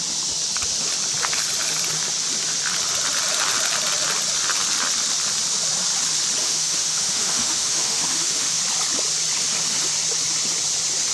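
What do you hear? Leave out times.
Steady outdoor background hiss, with a faint steady low hum underneath and a few faint clicks.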